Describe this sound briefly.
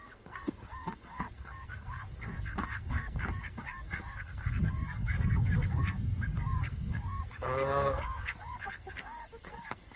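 Domestic ducks and a goose calling.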